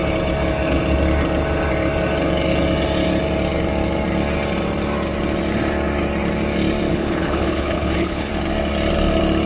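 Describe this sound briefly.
Chainsaw engine running steadily.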